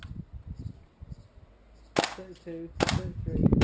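WE L85A2 gas blowback airsoft rifle firing on semi-auto, still running on one fill of gas in the magazine. A few light handling clicks come first, then two shots about two and three seconds in, each a sharp crack with a short metallic ring from the blowback bolt. A louder low rush of noise follows near the end.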